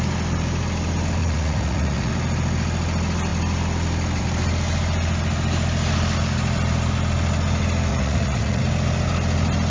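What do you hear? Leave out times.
Boat engine running steadily under way, a low even drone.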